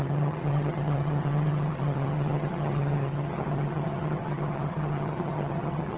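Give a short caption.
Steady engine and road drone of a car driving through a road tunnel, heard from inside the cabin.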